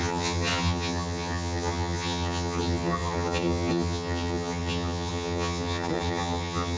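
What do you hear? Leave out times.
Tap water running into a sink, with splashing as water is scooped up to wash a face, and a couple of sharp clicks.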